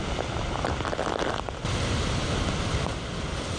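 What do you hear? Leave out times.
Heavy typhoon rain pouring down in strong wind, with gusts that rumble low and rise and fall.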